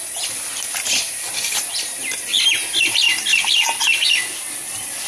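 Small bird chirping: a quick run of high, twittering chirps in the second half, with a few faint clicks about a half and one and a half seconds in.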